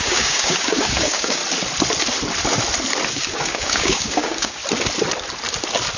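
Horses wading across a shallow rocky stream: hooves splashing and knocking irregularly on the stones over the steady trickle of running water.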